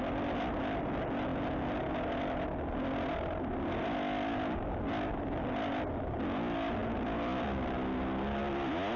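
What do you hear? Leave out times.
Enduro dirt bike engine running under the rider, very loud and distorted on the on-board camera, the engine note rising and falling as the throttle is worked.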